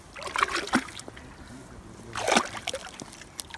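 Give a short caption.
Water splashing by hand at a lake's shallow edge: a few separate splashes as water is scooped up.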